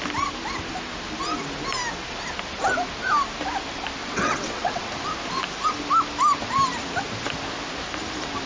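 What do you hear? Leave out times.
Beauceron puppies whimpering and yipping: many short, high whines that rise and fall, one after another.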